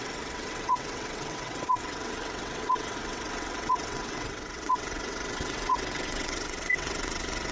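Vintage film-leader countdown effect: a film projector's steady clatter runs under a short beep once a second, six times, then a single higher-pitched beep near the end.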